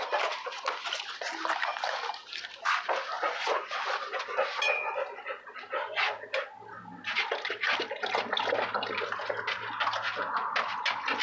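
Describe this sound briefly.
Dogs close to the microphone: fast panting and snuffling with many small wet licking clicks, while a hand rubs a dog's coat.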